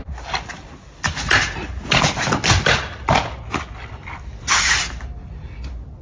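Japanese sword cutting through a rolled tatami-omote target: a quick run of sharp swishes and slicing impacts over about two and a half seconds, with cut pieces of the mat dropping onto concrete. A short hiss follows a second or so later.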